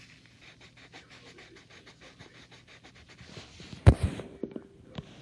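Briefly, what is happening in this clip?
Coloured pencils scratching on paper and being handled.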